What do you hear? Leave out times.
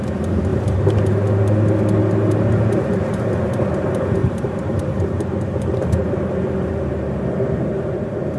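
Steady engine hum and tyre noise inside the cabin of a car moving with city traffic.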